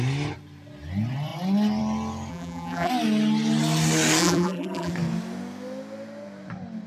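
A red Audi and a white Audi TT launching off a drag-strip start line. The engines rev, then climb in pitch through the gears with shifts about two and a half and four and a half seconds in, and fade as the cars pull away down the strip.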